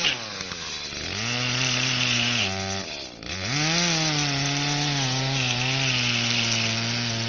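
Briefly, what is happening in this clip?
Echo CS-310 two-stroke chainsaw cutting up fallen tree limbs.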